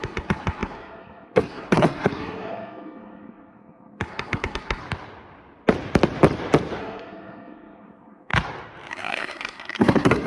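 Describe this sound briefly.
Magic V consumer firework from Engelsrud Fyrverkeri going off in about eight volleys.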